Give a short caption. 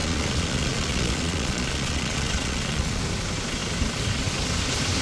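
Wind buffeting the microphone with a low, uneven rumble, over the hiss of surf washing on a sandy beach.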